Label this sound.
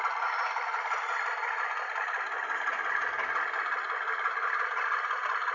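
model train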